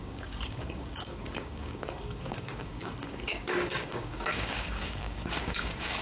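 Close-miked chewing of a mouthful of baked lasagna, with wet mouth sounds and a few sharp crunchy clicks about three and a half seconds in.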